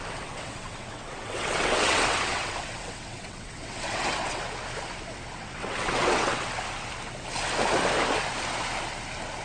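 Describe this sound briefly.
Small lagoon waves washing softly onto a sandy beach.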